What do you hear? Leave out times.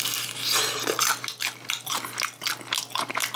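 Close-up eating sounds of spicy garlic-glazed fried chicken: repeated crunching bites into the crisp crust with wet chewing in between, irregular throughout. A faint steady low hum lies underneath.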